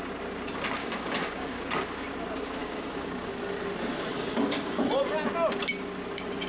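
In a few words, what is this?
truck crane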